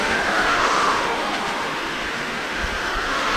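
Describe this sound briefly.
Road traffic going past one vehicle after another, about seven passes, each swelling up and fading away with a falling pitch.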